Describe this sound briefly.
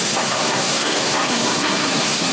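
Sawmill band headrig and its Stowell log carriage running, sawing a log: a loud, steady rushing noise with a few faint steady tones.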